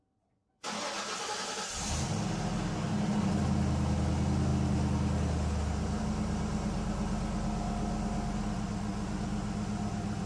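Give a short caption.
1995 Mustang 5.0 HO's 302 Windsor V8 running loud through exhaust with the mufflers replaced by straight pipe and the catalytic converters still in place.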